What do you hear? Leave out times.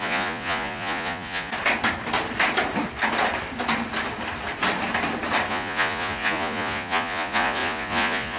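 Birds calling steadily in the background, with cooing, mixed with light taps of a knife on a cutting board.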